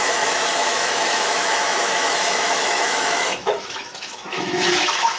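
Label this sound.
water tap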